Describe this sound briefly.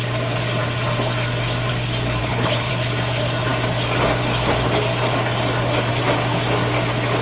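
Electrolux EFLS517SIW front-load washer running with a steady electric hum and rushing water.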